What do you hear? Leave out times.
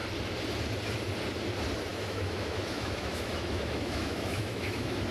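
Freight train wagons rolling past close by: a steady, loud rumble and rattle of wheels on the rails.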